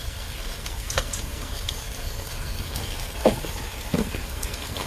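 Footsteps of a person walking outdoors, two soft steps a little past halfway, over scattered light ticks and clicks.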